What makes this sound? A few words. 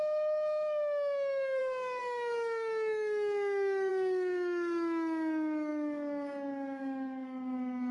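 warning siren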